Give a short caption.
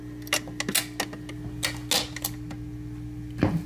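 The 45-rpm automatic record changer of a 1956 RCA Victor 7-HF-45 record player cycling: a run of sharp mechanical clicks.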